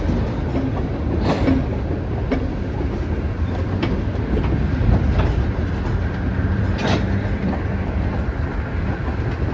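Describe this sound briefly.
Freight cars of a Wheeling & Lake Erie train rolling past: a steady rumble of wheels on rail, with scattered sharp clicks and clanks from the wheels and couplers.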